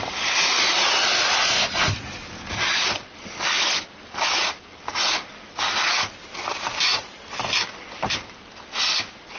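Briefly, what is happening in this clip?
Paper towel wiping the floor of a dog pen by hand to dry it after vinegar cleaning.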